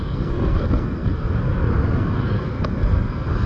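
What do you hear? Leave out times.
Small motorboat under way on choppy sea: a steady, loud rush of wind on the microphone, with water against the hull and the boat's engine beneath it.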